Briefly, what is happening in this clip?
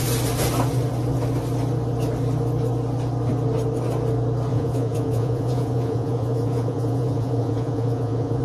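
Steady electrical hum of a kitchen appliance motor.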